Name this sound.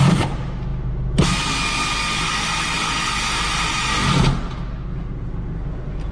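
air ratchet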